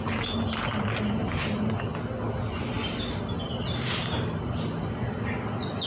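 Outdoor ambience: birds chirping in short high notes, mostly in the second half, over a steady low hum. A few soft clicks and rustles of handling come in the first couple of seconds.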